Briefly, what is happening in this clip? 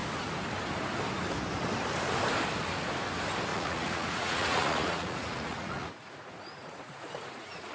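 Wind-driven lake waves washing and breaking against the shore and a wooden pier.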